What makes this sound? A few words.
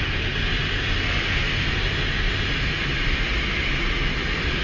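airflow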